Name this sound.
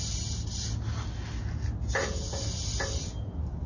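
aerosol spray can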